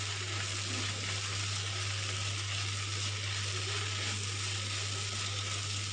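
Wooden spatula stirring and scraping chopped red amaranth greens with ground coconut in a non-stick pan, over a steady frying sizzle and a low steady hum.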